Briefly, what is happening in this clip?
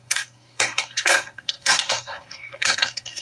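Small plastic and metal parts of a toy train engine being handled and taken apart: scattered light clicks and taps.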